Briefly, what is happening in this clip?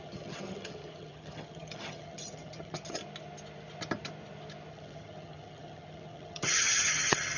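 TIG welding arc on a stainless steel exhaust pipe. It strikes with a loud hissing burst.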